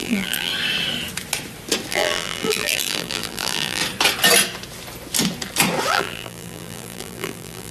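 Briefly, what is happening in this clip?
Coins clinking and the metallic clicks and clunks of a soda vending machine being worked: a scattered run of sharp knocks.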